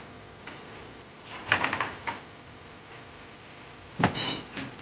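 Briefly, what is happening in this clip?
Yamaha Mio Sporty plastic leg shield and an aluminium angle bar being handled and set against each other on a table: scattered knocks and clatters.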